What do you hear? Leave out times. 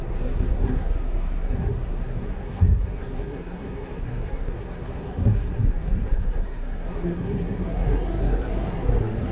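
Mercedes-Benz Citaro C2 LE city bus heard from inside the cabin, its engine and drivetrain rumbling as it drives.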